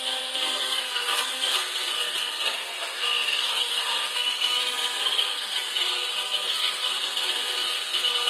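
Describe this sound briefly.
Coway JP03 (Juicepresso) slow juicer running, its vertical auger crushing pineapple chunks as they are fed in: a steady motor hum with scattered crunching and crackling.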